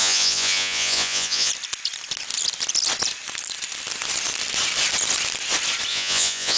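Scattered clicks, taps and scrapes of a plastic HID halo headlight housing being handled and fitted against the pickup's bare metal radiator support, with a few sharper knocks along the way.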